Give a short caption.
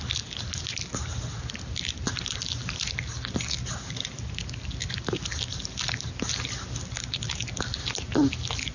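A Bichon Frise gnawing a chew stick, with a quick, irregular run of small crunches and teeth clicks throughout.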